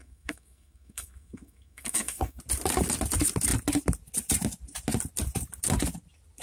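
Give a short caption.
Screwdriver working the screws out of the gear-indicator plate in a car's plastic centre console.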